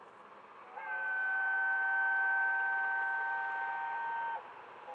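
Peppercorn A1 steam locomotive 60163 Tornado sounding its whistle. One long, steady blast of several notes together starts about a second in and cuts off sharply. Another blast begins near the end.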